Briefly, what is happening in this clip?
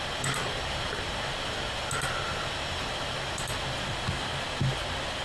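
Computer mouse clicking.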